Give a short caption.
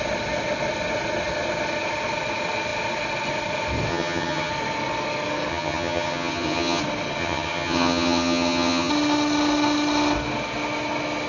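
Pneumatic semi-automatic fence-mesh welding machine running: a steady machine hum with several held tones.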